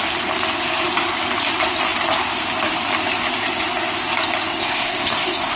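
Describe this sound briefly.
Parboiled potato fingers deep-frying in hot vegetable oil: a steady sizzle with scattered sharp pops and ticks, as they are stirred with a metal spatula so they don't stick to the bottom of the pan.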